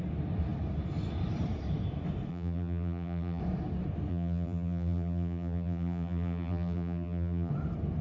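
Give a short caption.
City bus in motion, heard from on board: steady engine and road rumble.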